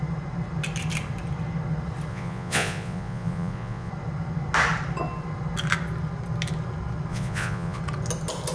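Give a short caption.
Eggs knocked and cracked on the rim of a glass bowl, a handful of sharp taps.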